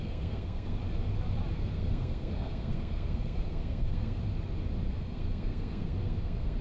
Fuli Township, Hualien County - Taroko Express
Interior of the train, from Chishang Station to Fuli Station, Binaural recordings, Zoom H4n+ Soundman OKM II